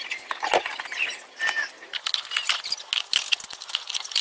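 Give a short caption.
Scattered sharp clicks and knocks of plastic and metal as a plastic air filter housing cover is pressed into place on a car engine and a hand tool works a fastener at the intake duct, with light rubbing and rattling between the knocks.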